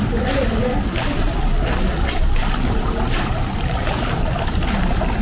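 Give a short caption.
Footsteps on a packed-earth and gravel courtyard, a steady series of soft crunching steps.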